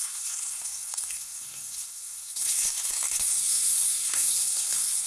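Diced potatoes sizzling as they fry in hot oil in an iron kadhai, with a few short scrapes of a metal spatula stirring them. The sizzle starts suddenly as the potatoes go in and grows louder about halfway through.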